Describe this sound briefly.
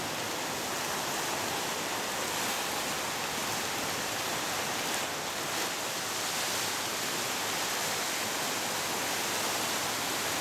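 Ocean surf breaking and washing over a rocky shore: a loud, steady rush of water that swells and eases a little as the waves come in.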